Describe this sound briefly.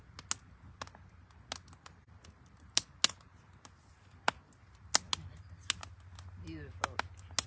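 Wood fire in a havan fire pit crackling.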